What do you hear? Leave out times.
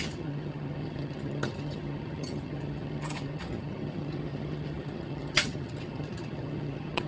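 A handful of sharp, scattered clicks and light knocks of small hard objects being handled on a workbench, over a steady low hum.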